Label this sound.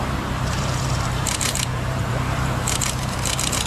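camera shutter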